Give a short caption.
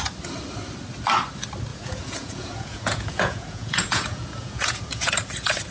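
Scattered sharp clicks and knocks of hard plastic as a cordless drill and its battery packs are handled, about fifteen in all, irregularly spaced.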